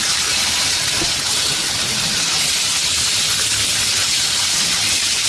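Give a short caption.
Sardines frying on medium flame in a nonstick pan, in a little coconut oil and the fat rendering out of the fish, with a steady sizzle. Light scrapes and taps come from a fork and a wooden spatula as the fish are turned over.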